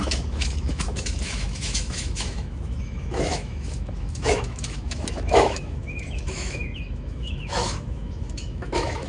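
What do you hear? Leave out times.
Small birds chirping now and then, with scattered short knocks and rustles from handling close to the microphone over a steady low rumble.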